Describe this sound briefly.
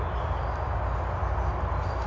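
Footsteps of a person walking through forest undergrowth, over a steady low rumble, with a few faint high bird chirps.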